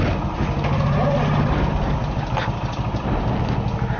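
Motorcycle engine running at low speed, a steady low hum of rapid even firing pulses.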